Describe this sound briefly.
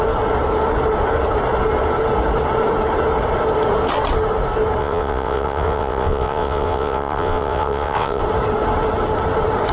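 Bicycle rolling along a paved trail at steady speed.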